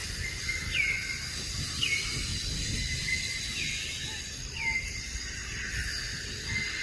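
Forest ambience: a steady high hiss with four short calls that fall in pitch, about a second or so apart, from a bird.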